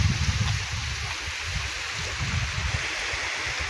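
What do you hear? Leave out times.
Wind buffeting the microphone with uneven low gusts, over a steady hiss of wind and small waves on the shore.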